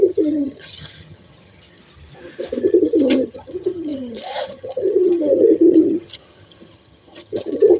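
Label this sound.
pigeon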